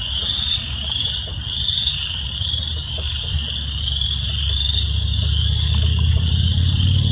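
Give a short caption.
Chorus of spring peepers: many high, rising peeps overlapping into a continuous shrill ring, over a low rumble.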